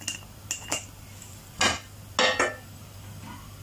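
A flat frying pan knocking and clinking against the gas hob's metal grate as it is moved: a few short, sharp contacts, the loudest two a little under halfway in and just past halfway.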